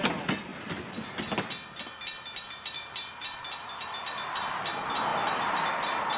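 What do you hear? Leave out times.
Pennsylvania Railroad 643 steam locomotive and its train passing close by.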